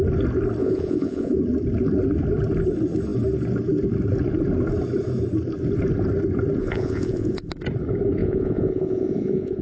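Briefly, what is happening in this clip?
Muffled underwater sound through a camera's waterproof housing: a steady low rumble of water.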